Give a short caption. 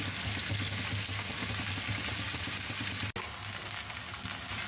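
Hot oil tempering sizzling with a steady hiss as a steel ladle mixes it into cooked rice in a steel pot, over a low hum.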